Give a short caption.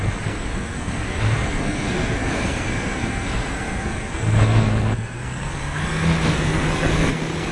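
Airflow rushing over a wing-mounted camera's microphone, with the steady whine of the Parkzone Radian glider's electric motor and propeller.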